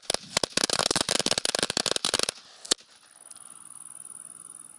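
A string of Pyragric Lady Cracker firecrackers going off: a rapid, uneven run of many sharp cracks lasting about two and a half seconds, with one last crack a moment later.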